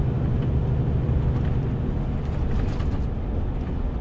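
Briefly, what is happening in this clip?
Renault T 460 truck's six-cylinder diesel engine running while the truck drives, over steady road noise; the engine note shifts as it goes.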